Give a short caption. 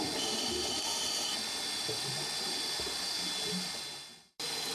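Scuba diver breathing through a regulator, heard underwater.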